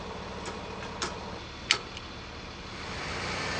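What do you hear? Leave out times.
Heavy trucks running.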